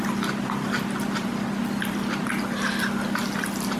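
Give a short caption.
Close-miked eating sounds of squid curry and rice eaten by hand: wet chewing and small mouth and finger clicks.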